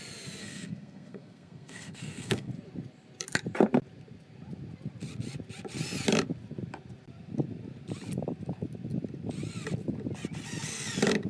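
Cordless drill/driver driving small screws through a steel hinge into pine, in several short whirring bursts a few seconds apart, with small clicks of handling between them.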